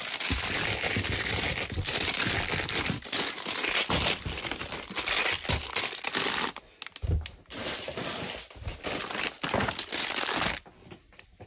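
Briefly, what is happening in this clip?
Plastic-wrapped chocolate packs and sweet bags crinkling and rustling as they are pushed into a cardboard box.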